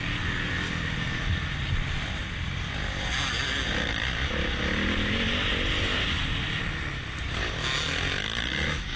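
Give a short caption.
Honda CRF450 motocross bike's single-cylinder four-stroke engine revving up and falling back again and again as it is ridden round a dirt track, with sharp knocks and clatter from the bike hitting bumps.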